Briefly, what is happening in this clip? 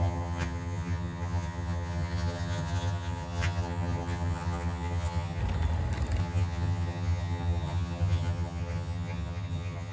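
HO-scale model train running on sectional track.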